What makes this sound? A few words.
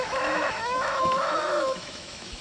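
rooster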